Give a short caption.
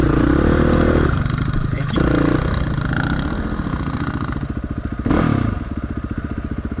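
Off-road vehicle engine running steadily on a dirt trail.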